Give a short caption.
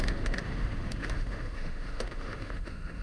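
Upland hardtail mountain bike descending a rocky trail: wind buffeting the microphone, tyres crunching over rock and gravel, and the bike rattling and knocking over the bumps.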